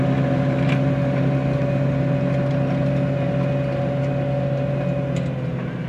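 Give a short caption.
New Holland T7 tractor's diesel engine running steadily under load while pulling a mounted stubble cultivator through the soil.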